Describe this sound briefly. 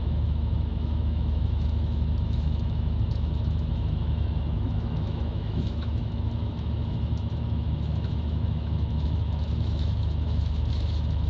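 JR Kyushu KiHa 72 series diesel railcar running at steady speed, heard from inside the cabin: a steady low engine drone with running noise from the wheels on the rails.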